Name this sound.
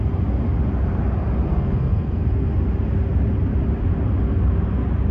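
road traffic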